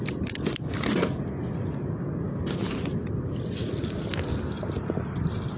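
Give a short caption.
Fishing tackle being handled.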